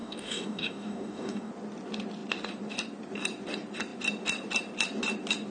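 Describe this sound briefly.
Metal clinks and clicks from a steel telescopic baton being handled: its threaded end cap is unscrewed and a pointed metal tip is fitted, with plastic and foil wrapping crinkling.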